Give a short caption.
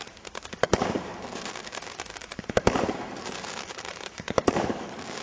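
Brothers Pyrotechnics 'Starring' 16-shot Roman candle battery firing.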